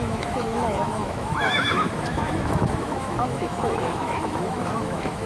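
A horse whinnying once, briefly, about one and a half seconds in, over people talking quietly.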